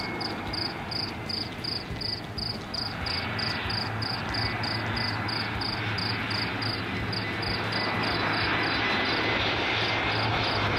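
Crickets chirping in a steady rhythm, about three chirps a second, while the engine noise of a jet airliner builds up underneath and grows steadily louder toward the end, partly covering the chirps.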